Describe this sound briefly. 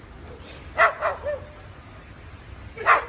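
White cockatoo barking in imitation of a dog.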